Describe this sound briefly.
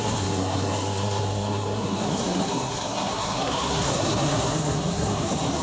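Scania R500 V8 diesel truck engine heard from inside the cab while driving, over road noise. The engine note climbs in pitch and drops back several times, with a faint high whistle that rises and falls.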